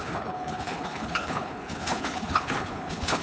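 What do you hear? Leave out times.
HSP-1N Lavazza Blue capsule filling and sealing machine running.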